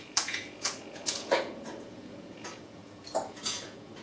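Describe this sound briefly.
Light, irregular clicks and taps of wooden toothpicks against the mouth of a glass bottle as they are pushed in, about eight in all.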